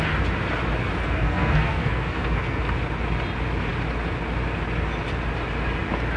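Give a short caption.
Steady low background rumble, like distant traffic, with a microfiber cloth rubbing over a car's plastic door trim.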